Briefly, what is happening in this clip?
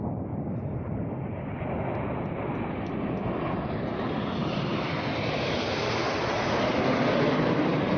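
Formation of BAe Hawk jets with Adour turbofan engines flying past.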